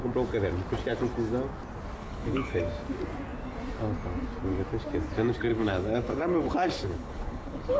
ESAD, Caldas da Rainha, Portugal - Students conversation
Recorded with a Zoom H4. In this clip you can hear the sounds of students talking at ESAD (Escola Superior de Artes e Design), at Caldas da Rainha. This school is surrounded by a lot of trees and nature. The recording took place at a balcony, in the afternoon of a cloudy day.